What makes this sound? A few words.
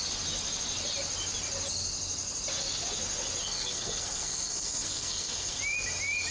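insects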